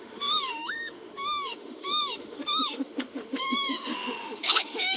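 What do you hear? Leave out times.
Northern lapwings calling.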